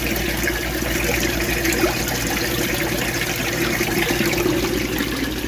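Steady trickle of running water, with a constant low hum underneath.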